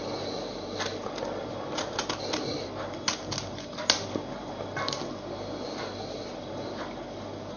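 Raw cauliflower florets being broken apart by hand and trimmed with a knife: a scattered series of crisp snaps and crackles, mostly in the first five seconds, then quieter.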